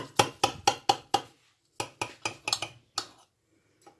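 Metal knife clinking against a glass baking dish as it cuts through a baked, cheese-crusted rice casserole: quick taps about four a second, then a few more about two seconds in before it goes faint.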